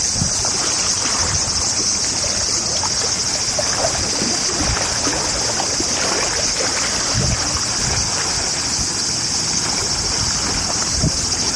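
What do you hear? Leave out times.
Shallow river running fast over a rocky bed, a steady hiss of moving water, with occasional low gusts of wind on the microphone.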